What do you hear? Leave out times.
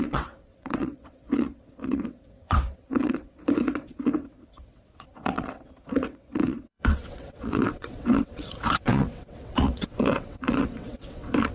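Close-up mouth sounds of chewing crumbly white blocks.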